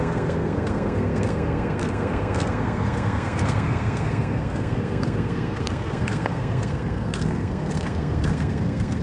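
Footsteps on pavement, roughly one step every half second or so, over a steady low rumble of sea wind on the microphone.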